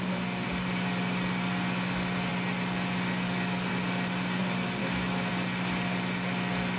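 A CNC mill's spindle runs steadily as a diamond-cut router bit mills a carbon fiber plate flooded with lubricant. It makes a constant hum under an even hiss.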